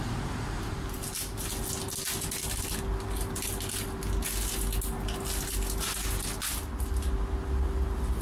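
Plastic biscuit wrapper crinkling as it is handled and torn open, in quick irregular crackles that go on for about six seconds and then stop. A steady faint hum and a low rumble sit underneath.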